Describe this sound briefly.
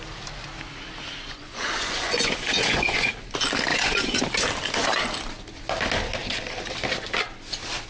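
Hard household items clattering and clinking against each other as trash is dug through in a dumpster: irregular knocks and clinks in clusters, with short lulls between.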